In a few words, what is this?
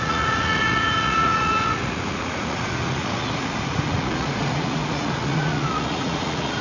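traffic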